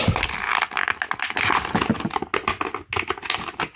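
Clear plastic blister packaging being handled, crinkling and crackling in a rapid, irregular run of sharp clicks.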